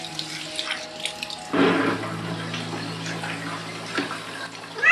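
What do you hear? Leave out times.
Water running and splashing during a cat's bath.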